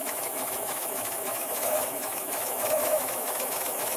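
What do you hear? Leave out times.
Domestic electric sewing machine stitching through layered fabric and water-soluble stabiliser, running in long steady runs.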